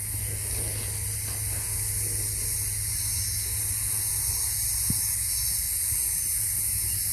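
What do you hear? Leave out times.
Steady high hiss of outdoor ambience, with a low, fluttering rumble of wind on the microphone.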